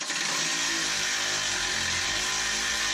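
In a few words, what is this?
power tool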